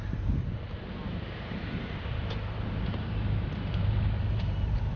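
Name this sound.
engine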